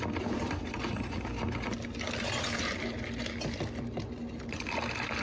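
Spoons stirring drinks in plastic cups, clicking against the sides, then ice cubes scooped and tipped into the plastic cups, rattling about two seconds in and again about four and a half seconds in, over a steady low hum.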